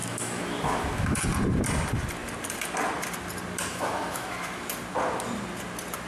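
Irregular small clicks, taps and clatter of metal parts being handled as a handle clamp is bolted onto a pole pruner's shaft with a hex key.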